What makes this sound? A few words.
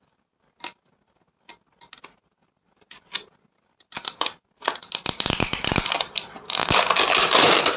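plastic wrap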